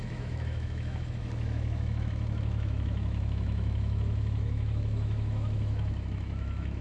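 An engine idling: a steady low rumble that eases off a little near the end.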